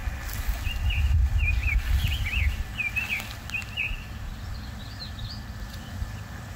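A songbird sings a quick run of short, warbling notes for about three seconds, over a low rumble. A fainter, higher bird call follows shortly after.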